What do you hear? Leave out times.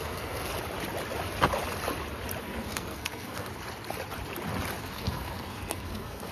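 Wind buffeting the microphone over sea waves washing against shore rocks, with a low steady rumble and a few sharp clicks and taps.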